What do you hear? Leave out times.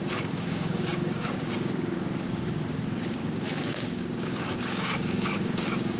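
Dry leaves rustling and crackling in short bursts as a macaque shifts and walks over them.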